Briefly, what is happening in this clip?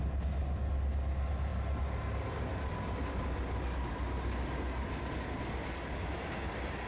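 BNSF freight train passing close by.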